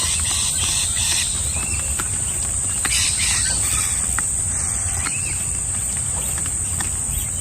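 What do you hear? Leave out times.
Outdoor ambience.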